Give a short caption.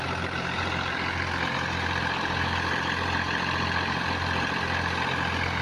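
Al-Ghazi 65 HP tractor's diesel engine running steadily with a low, evenly throbbing hum. A fainter higher whine wavers over it.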